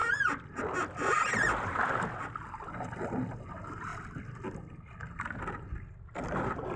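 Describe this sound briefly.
Sea water slapping and gurgling against a small outrigger boat's hull, with scrapes and knocks from a handline being hauled in over the side.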